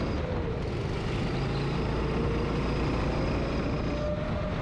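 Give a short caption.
Go-kart engine running hard on track, its pitch slowly falling and rising again several times as the kart brakes into corners and accelerates out of them, over a steady low rumble.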